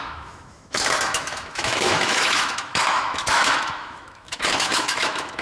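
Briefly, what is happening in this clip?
Little Giant aluminium multi-position ladder being swung and folded into its A-frame position: the metal rails and hinge locks clank, rattle and click in three rounds of clatter, each trailing off.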